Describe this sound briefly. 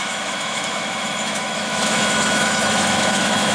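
Case IH Magnum tractors' diesel engines running under load in the field, growing steadily louder as the large tractor pulling a 24-row planter draws near, with a steady high-pitched whine over the engine noise.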